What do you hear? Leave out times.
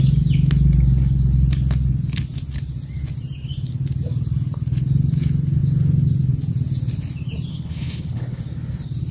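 After a brief silence, a faint outdoor background with an uneven low rumble, a few short bird chirps now and then, and soft rustling and clicks of hands untying a cord from a mesh net bag.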